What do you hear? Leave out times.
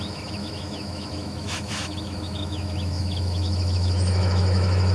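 Single-engine agricultural spray plane approaching.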